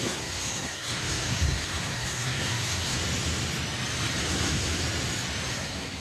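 Steady distant traffic noise: an even rushing hiss over a low rumble.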